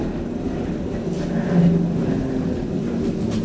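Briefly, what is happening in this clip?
Interior running noise of a Lidingöbanan A30B tram in motion.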